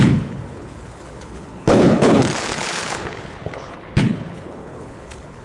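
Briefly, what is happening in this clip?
Funke 'Nightfall' 35-shot 25 mm firework battery firing.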